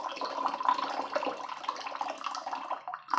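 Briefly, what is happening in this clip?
Water poured from a tall aluminium drink can into a cup.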